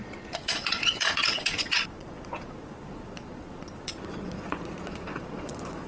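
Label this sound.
ice in glass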